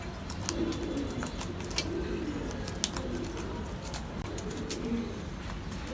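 Pigeons cooing in the loft, with scattered sharp clicks of Aseel chickens pecking vegetables from a steel bowl.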